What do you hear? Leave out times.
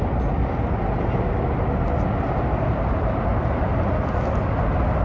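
Steady rumble of city road traffic, with faint indistinct voices.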